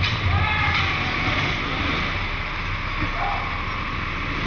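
Go-kart driving through a turn on an indoor concrete track, heard from the driver's head-mounted camera: a steady rush of motor, tyre and wind noise, with a couple of short faint squeaks.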